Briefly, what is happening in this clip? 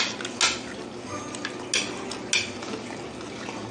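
Chopsticks clicking and tapping against a plate while picking up noodles.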